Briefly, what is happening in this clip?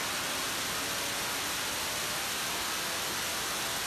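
Chevrolet LS3 6.2-litre V8 crate engine running steadily on an engine dyno: an even, loud wash of noise with little distinct pitch and no change in speed.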